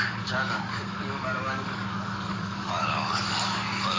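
Men talking over a live-stream connection, with a steady low hum underneath.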